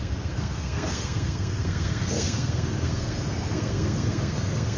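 A steady low rumble with a hiss over it, and two brief louder hissing swells a little over a second apart in the first half.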